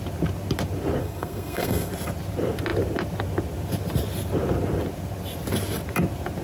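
Cross-stitch needle and floss passing through 18-count Aida fabric: faint scratchy rustles of thread being drawn through, with scattered small taps, the sharpest a little over five and a half seconds in.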